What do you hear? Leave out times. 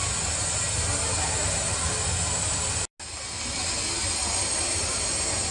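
5/12-scale live steam locomotive hissing steadily, a high steam hiss over a low rumble with no exhaust beat.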